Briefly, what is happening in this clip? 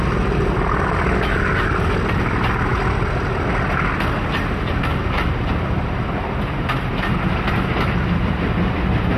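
Steam-hauled heritage train passing.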